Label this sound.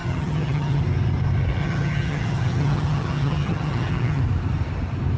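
engine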